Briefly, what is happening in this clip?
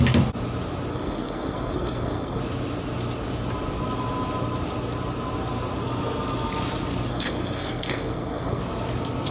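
Water dripping and trickling from cooked rice vermicelli as it is pressed by hand in a plastic colander over a sink, squeezing out the rinse water.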